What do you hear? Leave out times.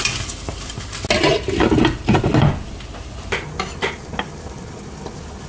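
Kitchen knife slicing a rolled omelette on a wooden cutting board: short, sharp knocks at irregular intervals each time the blade meets the board.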